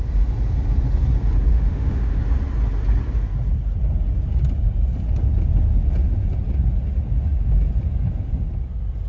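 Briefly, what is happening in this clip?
Motor vehicle running and driving: a steady low engine hum and road rumble.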